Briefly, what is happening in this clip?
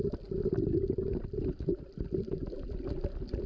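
Underwater water noise.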